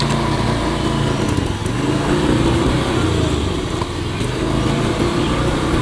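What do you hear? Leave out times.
Motorcycle engine running steadily while riding along at a cruise, its pitch wavering a little.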